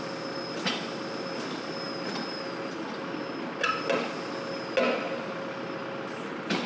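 Five sharp, ringing knocks and clanks from tire and wheel work, the loudest about four and a half seconds in, over a steady hum with a thin high whine.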